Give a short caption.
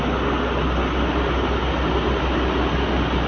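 Hyundai hydraulic excavator's diesel engine running steadily under load, with a low throb underneath, as the machine swings its boom and bucket.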